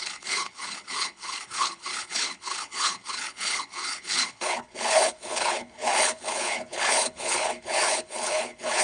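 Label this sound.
saw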